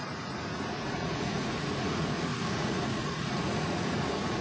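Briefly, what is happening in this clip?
Cessna 172's single piston engine and propeller running steadily in flight, heard from inside the cabin with a constant hiss of wind.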